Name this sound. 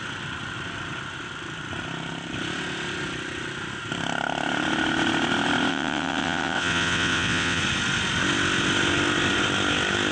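motorcycle engine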